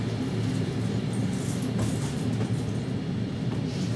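Passenger train running, heard from inside the carriage: a steady low rumble of wheels on the rails, with a few faint clicks.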